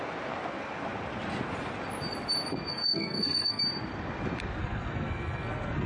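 Tram running on street rails, its steel wheels squealing in a high, steady tone for about two seconds partway through, over a steady rumble.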